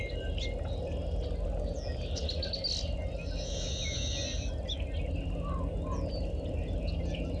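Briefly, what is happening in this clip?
Dawn chorus of several marsh birds calling and singing over one another, picked up through a parabolic dish microphone.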